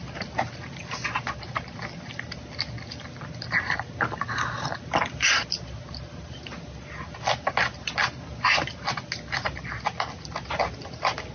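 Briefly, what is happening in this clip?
Close-up eating sounds: a person chewing ramen porridge, with chopsticks and a wooden spoon clicking against a ceramic bowl and a clay pot.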